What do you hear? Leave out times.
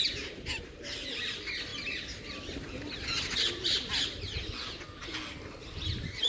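A flock of birds: many short chirps and calls, with wings flapping again and again.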